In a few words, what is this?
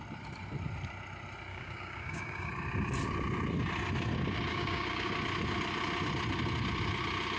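tractor engine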